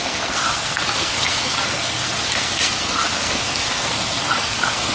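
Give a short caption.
Small stream trickling and running steadily.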